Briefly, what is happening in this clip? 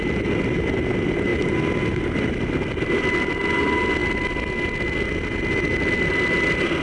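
Helicopter engines and rotor heard from the open cabin door: a loud, steady din with a high whine.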